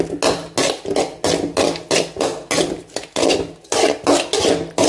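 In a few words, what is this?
pan stirring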